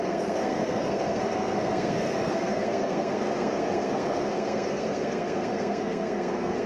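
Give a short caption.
Concrete pile production machinery, including the automatic concrete feed machine, running with a loud, steady drone.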